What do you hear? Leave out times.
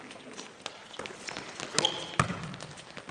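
A volleyball being struck during rallies: a few sharp slaps of the ball off players' hands and forearms, ringing in a large sports hall.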